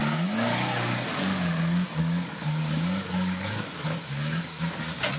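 Modified Suzuki Samurai off-roader's engine revving hard in repeated surges as it claws up a steep dirt climb, the pitch rising and dropping several times.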